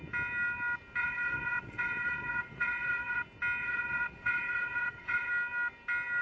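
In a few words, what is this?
crossing bell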